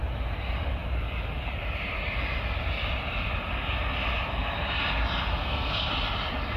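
Distant steam locomotive approaching, heard as a steady rumble and hiss that swells slightly from about two seconds in.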